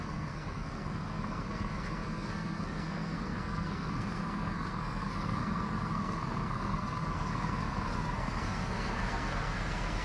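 Scania semi-truck pulling a loaded curtainside trailer, its diesel engine running steadily at low speed as it drives toward and past, slowly growing louder as it nears. A faint high whine rides over the engine.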